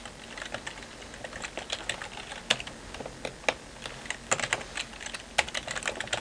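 Typing on a computer keyboard: a run of irregular keystrokes, a few of them louder than the rest.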